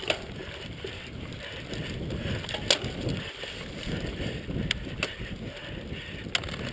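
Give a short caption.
A mountain bike rattling over a rough, bumpy trail, with wind buffeting the rider's camera microphone as a steady low rumble, and a handful of sharp knocks from the bike hitting bumps.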